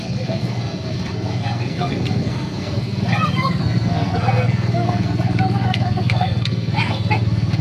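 Crowd of people talking over a steady low mechanical hum that grows louder about two and a half seconds in, with a few sharp clicks near the end.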